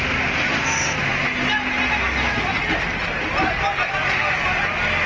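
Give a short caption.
Diesel engines of several backhoe loaders running steadily, mixed with the murmur of people's voices.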